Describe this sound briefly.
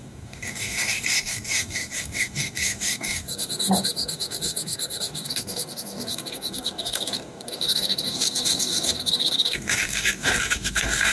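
Toothbrush bristles scrubbing a wiper motor's end cap to clean off grime, a rapid scratchy rubbing in long spells with short pauses.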